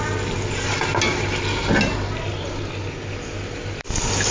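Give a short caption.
Metal spatula knocking and scraping against an aluminium pot while stirring chicken frying in a little oil, with a light sizzle.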